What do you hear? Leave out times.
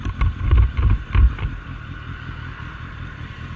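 Suzuki Bandit 1250S inline-four engine running at a low, steady cruise.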